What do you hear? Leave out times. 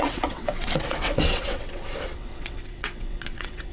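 Handling noise as items are packed into a soft fabric carrying pouch.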